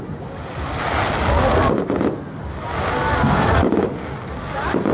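Aerial fireworks bursting: a series of sharp bangs every one to two seconds, with crackling that swells between them.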